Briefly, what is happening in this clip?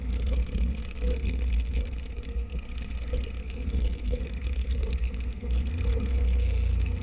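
Car engine running at low speed with tyre noise on a dirt surface.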